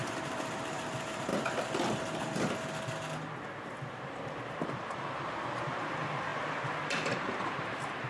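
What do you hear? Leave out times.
Handling at a petrol pump.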